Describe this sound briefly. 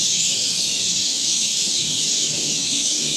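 Daytime summer insect chorus: a steady, high-pitched hiss.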